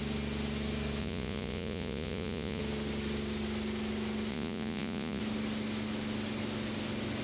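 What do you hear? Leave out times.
Tammermatic T700 Lux gantry car wash running its touchless program: water jets hissing over the car with a steady pump hum underneath.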